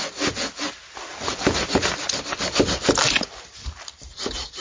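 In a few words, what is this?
hand saw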